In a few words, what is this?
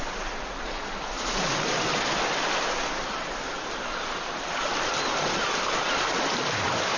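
ocean waves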